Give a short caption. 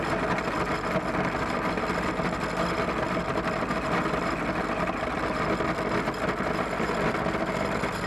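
Belt-driven cast-iron meat grinder running steadily while its auger grinds bread into crumbs through the perforated plate: a continuous machine hum with several steady tones.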